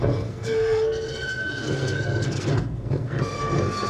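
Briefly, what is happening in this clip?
Welger WSA 350 baler turned slowly by hand at its flywheel, its drive and knotter mechanism squeaking and creaking metal on metal in short repeated squeals, with a few sharp clicks.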